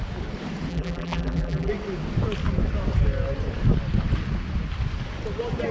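Wind buffeting the microphone in uneven gusts, with faint voices of people talking in the background.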